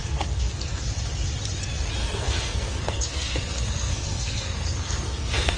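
Outdoor ambience: a steady low rumble on the microphone over a background hiss, with a few faint high chirps falling in pitch, a couple near the middle and more near the end.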